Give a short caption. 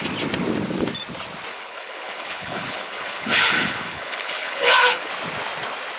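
African elephants wading and splashing in a muddy waterhole, the water sloshing steadily, with two sharp splashes late on.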